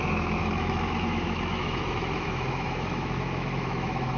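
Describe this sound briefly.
Deutz-Fahr Agrolux 50 4WD tractor's diesel engine running steadily under load as it works through deep paddy-field mud with a rotavator, with a steady high whine over the engine note.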